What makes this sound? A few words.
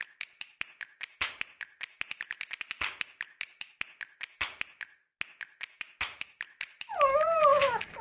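dog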